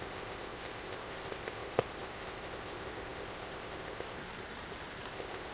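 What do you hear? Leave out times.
Steady rain falling in a storm, an even hiss, with a few sharp drip-like ticks.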